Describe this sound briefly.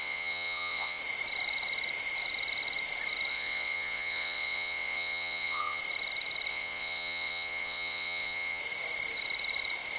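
Night chorus of frogs and insects by the water.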